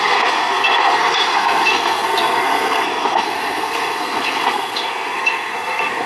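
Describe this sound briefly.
Tokyu 7000-series electric train running away along the track, its wheels clicking over rail joints as the sound slowly fades with distance.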